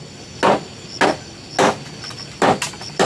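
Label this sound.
bamboo pole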